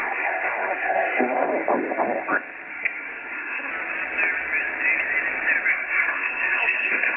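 Kenwood TS-480 HF transceiver receiving upper-sideband on the 20-metre band as its tuning dial is turned: steady band hiss cut off above about 3 kHz, with voices of other stations coming and going and sliding in pitch as they move through tune.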